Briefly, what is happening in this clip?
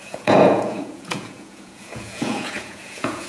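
Scattered sharp clicks and taps of small hard parts being handled on a wooden workbench while a kydex axe sheath is assembled.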